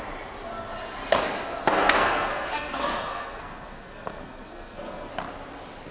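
Padel rally heard from courtside: sharp pops of the ball off rackets and the court walls every second or so. After a cluster of hard hits about one and a half seconds in, a burst of crowd noise swells and fades within a second or two.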